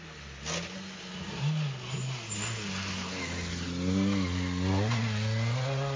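Rally car engine revving hard on a special stage as the car brakes into a hairpin and accelerates out. The engine pitch drops and climbs again with each gear change, and there is a sharp crack about a second in.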